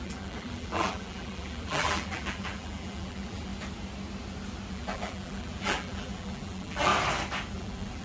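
Steady low hum from bench equipment, with about five short scraping and handling noises from repair work at the bench. The longest and loudest comes about six and a half seconds in.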